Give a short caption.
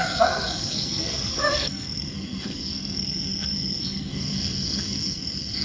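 Crickets chirping faintly, a high trill that pulses in places and holds as a steady tone in others, over a faint low hum.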